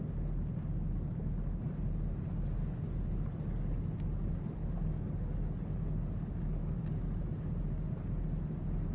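A boat's motor running steadily under way, a low even hum, with wind buffeting the microphone.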